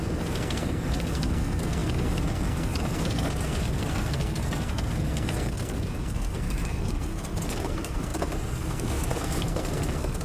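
Cab noise of an off-road vehicle driving slowly on a gravel track: steady engine rumble with the rattle of tyres over gravel.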